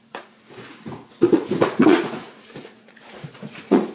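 Great Dane whining and whimpering in short, irregular bursts, loudest about two seconds in.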